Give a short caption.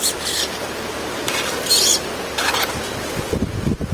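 Whine of a radio-controlled rock crawler's electric motor and gears, wavering up and down in pitch, over outdoor noise.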